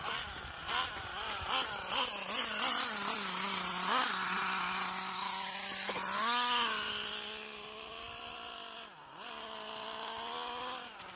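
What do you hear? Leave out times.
Small nitro glow engine of a 1/8-scale RC truck revving up and down as the truck drives, its whine rising and falling again and again.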